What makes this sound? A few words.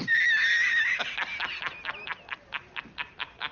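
human voice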